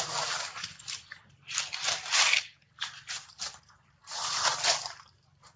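Dry leaves rustling and crunching in three bursts of about a second each, with a few short crackles between them.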